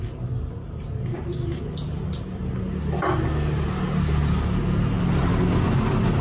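Eating rice and fish curry by hand: fingers working the food on a plate and chewing, with one sharp click a little over two and a half seconds in.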